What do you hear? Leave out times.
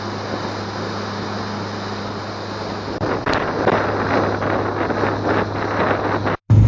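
Small motorboat under way: a steady engine hum under rushing wind on the microphone and water splashing off the hull.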